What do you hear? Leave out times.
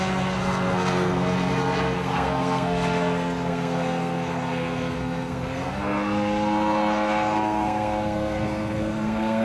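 Single-cylinder two-stroke RCGF 55cc gas engine and propeller of a giant-scale RC aerobatic plane in flight. The note rises and falls with throttle changes and the plane's passes.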